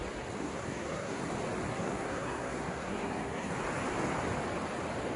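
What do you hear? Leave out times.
Small, calm waves breaking and washing up on a sandy beach: a continuous rush of surf that swells and eases slowly.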